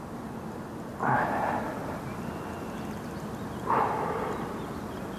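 Two short, breathy exhales, about a second in and again about four seconds in, over a steady low background hiss.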